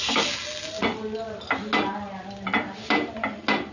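Butter sizzling under a sandwich toasting on a flat griddle (tawa), as a wooden spatula flips it over, knocking and scraping on the pan about five times. The sizzle is strongest in the first second.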